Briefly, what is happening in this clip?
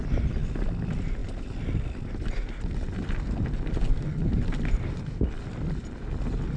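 Mountain bike rolling along a dirt cross-country trail: a continuous low rumble of tyres on dirt, with frequent clicks and knocks from the bike over bumps.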